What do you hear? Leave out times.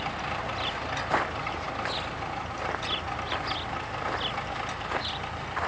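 Small wheeled tractor's engine running steadily while it pulls a garlic-bulblet seeder over tilled soil, with occasional clanks from the rig. Short high chirps come at irregular intervals.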